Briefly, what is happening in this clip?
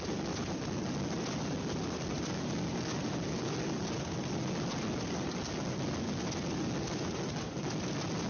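Ground fireworks barrage going off at very close range: dense, rapid bangs and crackling that merge into one loud, unbroken wall of noise, with no let-up.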